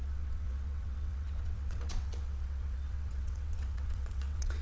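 A few faint computer keyboard key presses and clicks, about two seconds in and again near the end, over a steady low hum.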